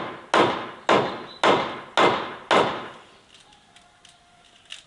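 Hammer blows on a wooden beam: six evenly spaced strikes, about two a second, each ringing briefly, stopping about three seconds in.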